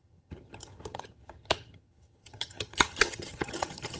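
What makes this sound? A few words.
plastic wrapper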